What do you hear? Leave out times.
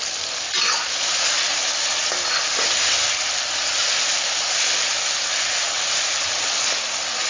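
Sliced peppers, tomato and sausage sizzling in oil in a wok, stirred with a metal spoon that scrapes the pan and clicks against it now and then.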